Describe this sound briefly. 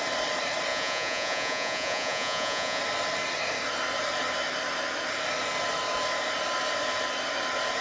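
Hair dryer running steadily: an even, unchanging rush of blown air with a thin steady whine over it.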